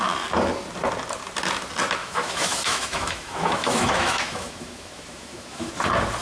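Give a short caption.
Plastic parts and wiring of a Tesla Model S bi-xenon headlight housing being handled and worked apart: irregular clicks, small knocks and scrapes.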